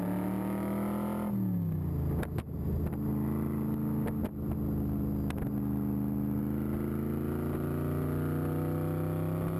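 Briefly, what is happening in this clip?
Supercharged 427 cubic inch V8 of a Shelby Super Performance Cobra pulling hard under full throttle, heard from the open cockpit. The revs climb in long rises and fall away sharply several times on lifts and shifts.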